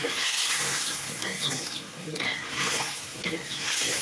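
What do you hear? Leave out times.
Chicken curry sizzling in a metal wok while a metal spatula stirs it, with frequent scrapes and knocks of the spatula against the pan.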